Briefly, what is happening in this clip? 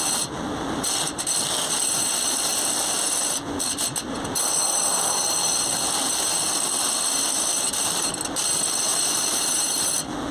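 JCB 803Plus mini excavator working, its engine and hydraulics running as it digs and swings the bucket.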